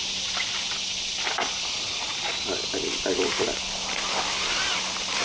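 Steady chorus of summer insects in the woods, with scattered faint rustles and two sharp knocks, one about one and a half seconds in and a louder one near the end.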